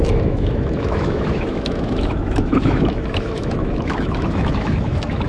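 Water splashing and lapping against the hull of a pedal-drive kayak moving across choppy water, with steady wind rumble on the microphone.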